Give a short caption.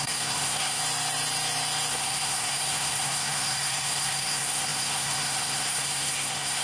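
Belt grinder running with a steel knife blade pressed against the belt, grinding steadily.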